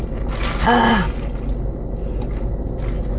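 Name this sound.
woman's sigh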